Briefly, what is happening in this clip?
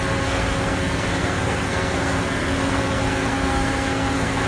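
Hydraulic vibratory pile driver clamped on a steel H-pile, running steadily with a dense low rumble and a steady whine.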